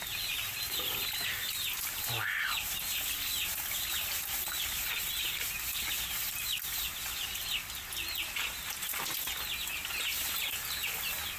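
A duckling peeping over and over: a steady run of short, high, falling peeps, several a second. There is one brief louder sweep about two and a half seconds in.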